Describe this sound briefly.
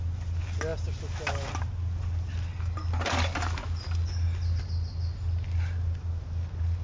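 Luggage being hauled up a steep, muddy dirt slope.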